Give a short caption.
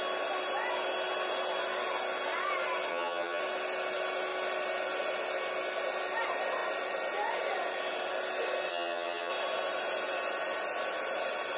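Electric air pump running steadily, blowing air into an inflatable vinyl dinosaur bop bag.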